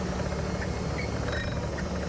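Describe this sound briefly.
A fishing boat's engine and pot-hauling winch run with a steady mechanical hum while a crab pot is winched up out of the water.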